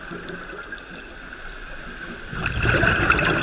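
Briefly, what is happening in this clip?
Scuba diver breathing underwater through a regulator.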